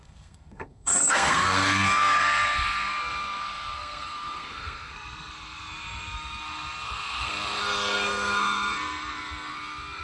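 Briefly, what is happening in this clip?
Small 1304 3000kv brushless electric motor and 6030 propeller on a lightweight foam RC plane.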